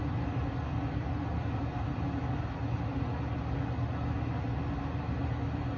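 Steady low background rumble with a hiss over it, unchanging throughout, with no distinct knocks or clicks.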